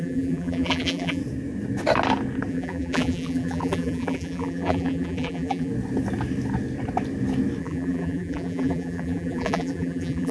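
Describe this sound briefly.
A dog eating from a bowl.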